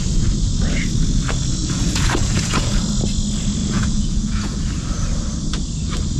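Insects droning in a steady high-pitched chorus, with footsteps on dry grass and a few short clicks and knocks from handling gear.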